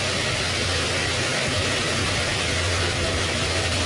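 Steady background hiss with a low mechanical hum, like a fan or motor running, with no distinct knocks or voices.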